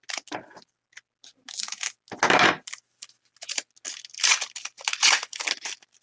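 A foil trading-card pack wrapper being torn open by hand and crinkled. There is a series of short rips, the loudest about two and a half seconds in, and two more strong tears near the end.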